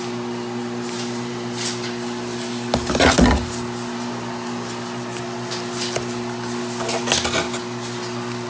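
Handling noise from a cardboard box of bottles and a scrubber being shifted: a short cluster of knocks and rustling about two and a half seconds in, and softer rustling near the end, over a steady low hum.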